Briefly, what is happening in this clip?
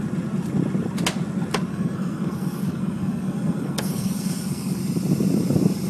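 Steady drone of a gillnet boat's engine and hydraulic net reel as the net is hauled in, with a hiss over it that drops out briefly a few times.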